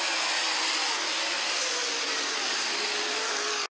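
Dirt late model race cars' V8 engines running hard on the track, a loud steady din, cutting off suddenly just before the end.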